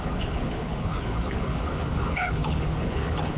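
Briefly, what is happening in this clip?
Domestic cats in a wire enclosure.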